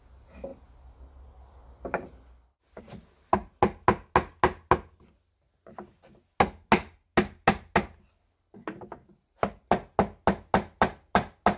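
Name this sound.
hammer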